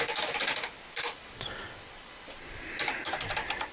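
Typing on a computer keyboard: a quick run of keystrokes, two single key presses, then a second short run of keystrokes about three seconds in.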